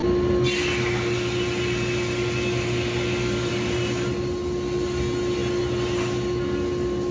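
Thickness planer cutting a rough maple board down to thickness, heard together with the cyclone dust collector pulling its chips: a steady machine hum with a rushing hiss of chips through the ducting. The hiss swells and fades twice.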